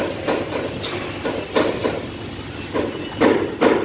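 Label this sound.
knocking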